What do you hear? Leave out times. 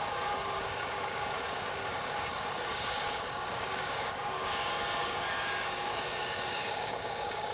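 Electric drive motors and gearboxes of a Huina 580 RC excavator whirring steadily as it swings its cab and works its boom and bucket.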